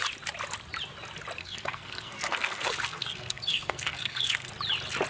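Water splashing and sloshing in a metal basin as hands scrub a cow's head and beef pieces. Birds chirp over it, short falling chirps about twice a second.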